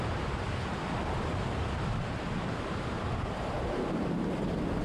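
Steady rush of the waterfall and creek below the footbridge, with wind buffeting the microphone in a gusty low rumble.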